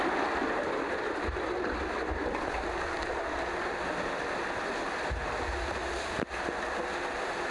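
Water rushing through an enclosed plastic tube water slide while riding down inside it: a steady hiss with occasional low rumbles, and one short sharp click about two-thirds of the way through.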